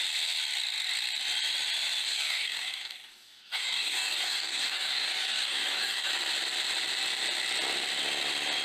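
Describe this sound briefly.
Electric carving knife running, its freshly sharpened serrated blades sawing back and forth through magazine paper.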